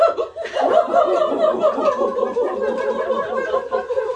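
A group of voices chanting 'wu wu wu' monkey battle cries together, a long whooping chorus with laughter mixed in.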